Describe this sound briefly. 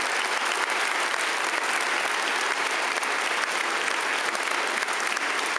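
A large seated audience applauding.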